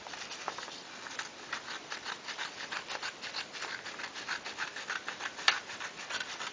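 Scissors cutting through a sheet of paper: a steady run of short snips and crisp paper noise, with one sharper snip about five and a half seconds in.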